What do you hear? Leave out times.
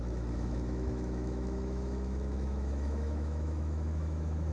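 Snowcat's diesel engine running, its pitch wavering up and down.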